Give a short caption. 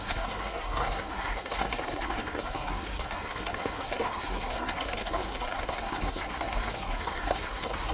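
Small half-frozen stream running over its bed past a fallen log, a quiet, steady murmur of flowing water.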